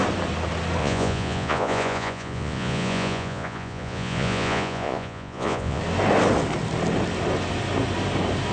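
Toyota Land Cruiser Prado 150's engine revving up and down several times as it struggles over diagonal wheel-lift without its rear diff lock, with bursts of scrabbling noise from the wheels and ground. Without the lock it loses traction like an ordinary crossover.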